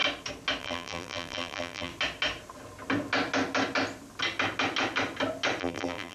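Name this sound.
hammer on anvil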